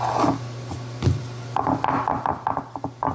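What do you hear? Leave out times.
Fingers pressing and patting oily press-in pie crust dough into a pie dish.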